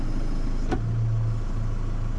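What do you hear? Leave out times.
Compact tractor's engine running steadily as the tractor drives, heard from inside the cab.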